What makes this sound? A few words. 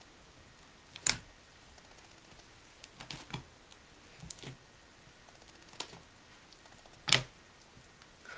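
slime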